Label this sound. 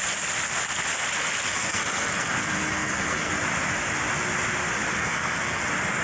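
fountain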